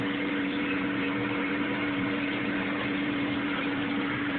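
Steady low electrical hum over a faint, even hiss: room tone, with no shot fired.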